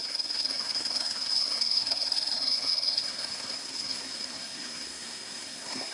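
Vertical milling machine running, its cutter taking a light cut off the end of a conrod, with a steady high whine over a low hum. The machine stops about five and a half seconds in.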